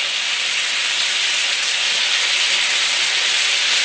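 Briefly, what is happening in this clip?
Sauce-coated heart skewers sizzling on an electric griddle.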